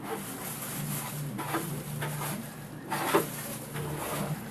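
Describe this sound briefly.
Irregular scraping and rubbing from cleaning parts of a rusty, greasy gas grill, over a low steady hum.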